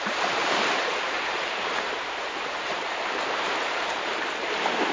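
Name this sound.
waves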